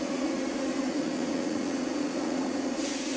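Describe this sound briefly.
2000 Mazak QT-250 CNC lathe running.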